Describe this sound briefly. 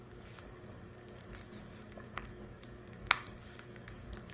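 A sheet of paper being folded and creased by hand on a tabletop: faint scattered crinkles and taps.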